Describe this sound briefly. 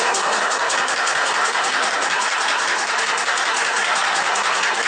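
1880 Allen portable pneumatic riveter driving a red-hot 3/4-inch rivet into a boiler smokebox seam.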